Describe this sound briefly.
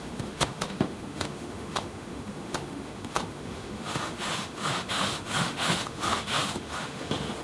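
Bagel dough being handled on a wooden board: faint scattered clicks and taps as fingers press and fold it.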